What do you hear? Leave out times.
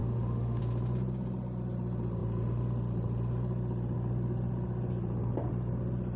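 JCB backhoe loader's diesel engine running steadily, its pitch dipping and rising slightly as the digging arm works.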